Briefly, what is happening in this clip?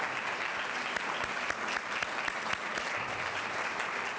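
Lecture-hall audience applauding steadily, many people clapping at once.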